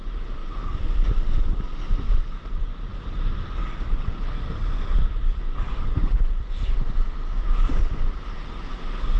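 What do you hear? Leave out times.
Wind buffeting a board-mounted action camera's microphone over sea water sloshing and splashing around a stand-up paddleboard as it is paddled through surf, with scattered sharp splashes from paddle strokes and breaking waves.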